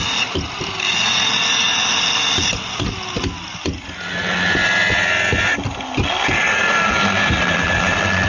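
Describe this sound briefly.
A handheld power tool running in several long spells with short breaks, cutting off the riveted bolts of the boat's hold fittings.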